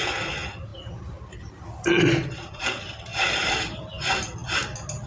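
Pump impeller being screwed by hand onto the threaded shaft of a monoblock water pump motor: intermittent metal scraping and rubbing, with one louder clunk about two seconds in.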